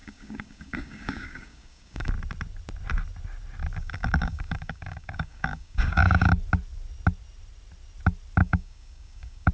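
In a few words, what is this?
ski pole camera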